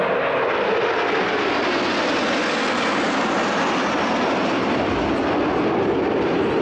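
Alpha Jet formation flying overhead: the twin Larzac turbofans of several jets make a steady, loud jet roar, dipping slightly in pitch midway and rising again.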